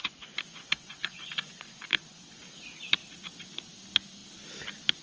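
Sharp edge of a ferro-rod striker scraping fatwood: a quick run of light scraping ticks, about three or four a second, thinning to a few sharp clicks about a second apart in the second half.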